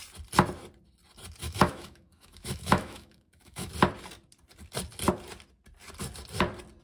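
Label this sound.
knife chopping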